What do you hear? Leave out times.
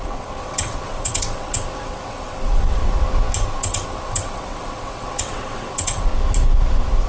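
Computer mouse clicking many times, in small clusters, while resistor symbols are dragged into place in a KiCad schematic, over a faint steady hum.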